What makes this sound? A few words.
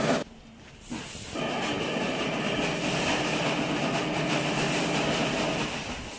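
machine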